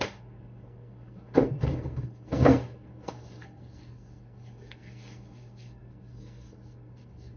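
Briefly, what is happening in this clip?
Kitchen cupboard or appliance doors being opened and shut as groceries are put away: a sharp click.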